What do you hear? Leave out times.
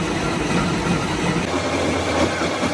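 Metal lathe running and cutting steel on a hydraulic cylinder part: a steady machine hum with cutting noise.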